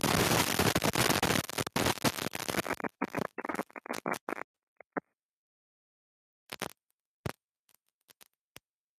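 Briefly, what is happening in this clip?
Plastic wrapping on a sealed hockey card box crinkling loudly as the box is handled.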